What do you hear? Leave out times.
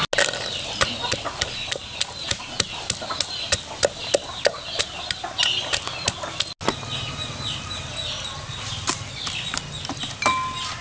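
A chicken clucking, its call rising in pitch.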